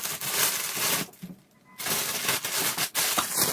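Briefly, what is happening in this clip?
Cheese being grated on a flat handheld metal grater: scattered light scrapes and taps.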